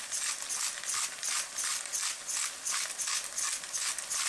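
Chicken and onions frying in a stainless steel pot, stirred with a utensil in a steady rhythm of about three scraping strokes a second over a continuous sizzle, as the just-added salt and spices are mixed in.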